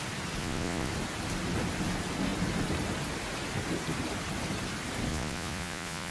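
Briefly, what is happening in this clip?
Heavy rain drumming on a sheet-metal roof, a steady hiss, with thunder rumbling underneath.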